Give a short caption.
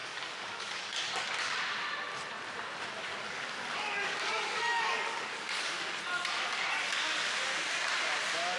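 Ice hockey play: skates scraping the ice, and sticks and puck clacking, with repeated sharp knocks and thuds scattered throughout. Spectators' voices talk and call out over it.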